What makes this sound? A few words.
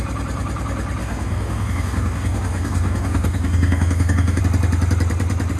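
motorcycle engine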